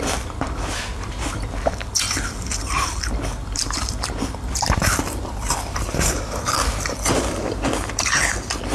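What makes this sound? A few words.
ice crunching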